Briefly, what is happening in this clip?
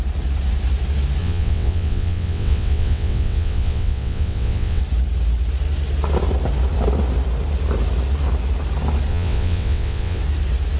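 Microvan driving in heavy rain, heard from inside the cab: a steady low engine and road rumble under the hiss of rain and wet tyres.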